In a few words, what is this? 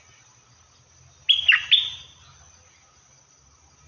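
bulbul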